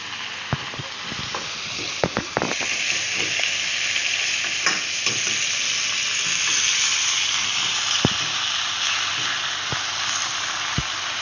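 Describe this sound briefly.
Pieces of pork rib sizzling as they brown in a nonstick skillet, with clicks and scrapes of a plastic spatula turning them.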